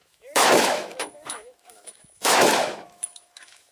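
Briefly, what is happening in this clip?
Pistol shots fired one at a time, ten in all.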